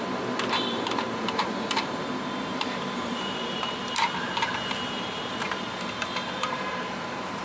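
Light, irregular clicks and taps of fingers handling a 1:24 Jada diecast Nissan Skyline GT-R R34 model, the loudest click about halfway through, over a steady hiss and a thin steady tone.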